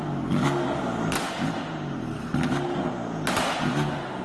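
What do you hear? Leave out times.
BMW M4 F82's twin-turbo straight-six revved again and again while parked, through its modified exhaust. The pitch rises and falls repeatedly, with many sharp pops and cracks from the tailpipes.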